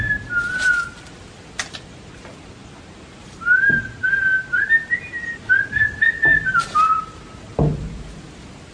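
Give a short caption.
A person whistling a tune in two phrases of held, stepping notes, with a few dull knocks as a wooden door board is handled.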